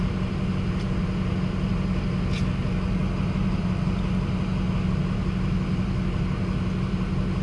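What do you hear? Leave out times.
Die grinder with a flap wheel running steadily against the mouth of a hydraulic cylinder barrel, grinding off rust so the piston will come out more easily.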